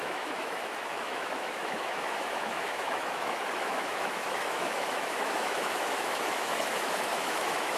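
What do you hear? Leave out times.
Small waterfall splashing down a rock ledge onto boulders: a steady rushing that fades in from silence and grows gradually louder.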